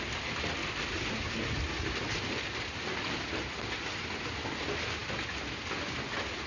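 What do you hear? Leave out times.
Steady rain falling onto standing water, with many scattered sharper ticks of individual drops.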